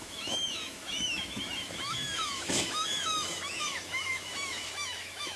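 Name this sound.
birds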